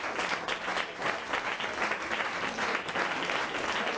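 Audience applauding steadily: many hands clapping at once, keeping up throughout.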